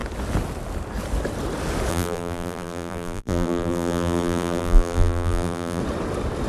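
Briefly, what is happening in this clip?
Sea waves washing against a rocky shore, with wind buffeting the microphone.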